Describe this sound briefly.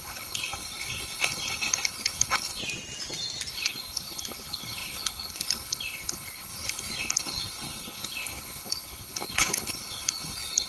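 Open wood fire crackling under a spit-roasting chicken: scattered small crackles.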